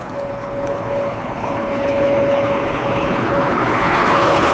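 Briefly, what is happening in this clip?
Jet engines of a Boeing 777-200ER (General Electric GE90s) climbing away just after takeoff.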